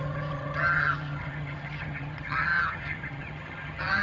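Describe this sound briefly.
A flock of domestic ducks calling.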